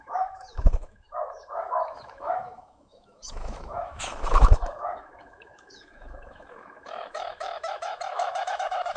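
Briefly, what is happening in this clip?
Garden birds calling at a feeder.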